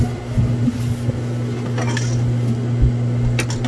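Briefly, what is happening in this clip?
Juki industrial sewing machine's motor humming steadily while the machine stands idle.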